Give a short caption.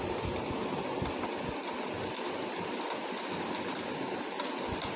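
Rain falling on a window: a steady hiss of rain with many scattered light ticks of drops striking the glass.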